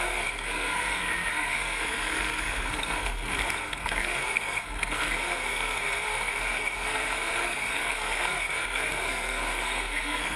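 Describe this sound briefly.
Dirt late model race car's V8 engine heard from inside the cockpit, running loud and steady with its pitch rising and falling as the car goes around the dirt track.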